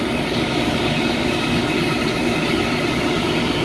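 Steady mechanical drone of running machinery with a constant low hum.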